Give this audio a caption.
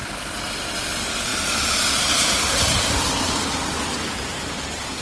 Sound effects > Vehicles
A car passing by from distance on Lindforsinkatu 2 road, Hervanta aera. Recorded in November's afternoon with iphone 15 pro max. Road is wet.
rain, tampere, vehicle